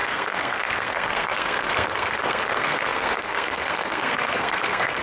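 Theatre audience applauding, a dense, steady patter of many hands clapping.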